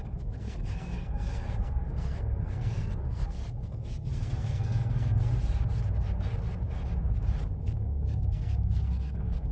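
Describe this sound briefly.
Washi tape and paper being handled and rubbed down by hand: soft rustling and rubbing with scattered light scratches, over a low steady hum.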